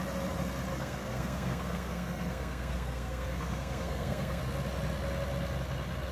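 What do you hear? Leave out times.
Massey Ferguson 290 tractor's four-cylinder diesel engine running steadily while working a rotary tiller in dry soil, with a whine that drifts slightly in pitch.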